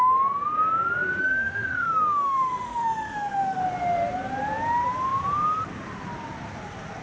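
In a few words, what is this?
siren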